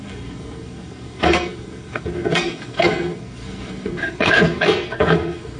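Sheet-metal burner housing of a Dyna-Glo kerosene heater clanking and rattling against the heater body as it is fitted down over the burner. A string of sharp metal knocks starts about one and a half seconds in, with the loudest pair near the end.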